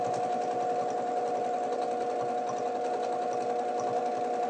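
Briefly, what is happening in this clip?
Domestic sewing machine running at a steady speed and stitching without pause, with a steady whine. The quilt is guided by hand under the free-motion quilting foot.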